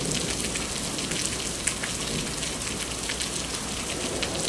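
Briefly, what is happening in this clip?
Steady rain falling during a thunderstorm, a dense patter of drops.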